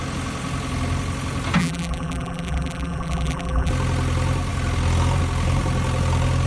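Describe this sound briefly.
Battery-powered toy excavator running, a loud, steady engine-like hum.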